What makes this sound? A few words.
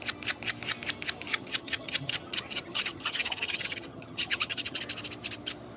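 wood scraping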